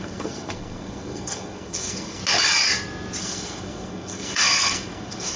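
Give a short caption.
A spatula scraping sticky cookie dough out of a stainless steel mixing bowl.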